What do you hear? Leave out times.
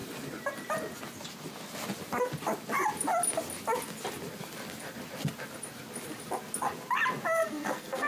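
Eleven-day-old Samoyed puppies whimpering and squeaking.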